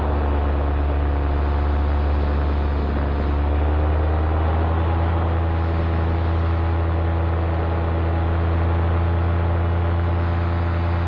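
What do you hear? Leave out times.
Paramotor engine and propeller running steadily in flight, heard from the pilot's rig.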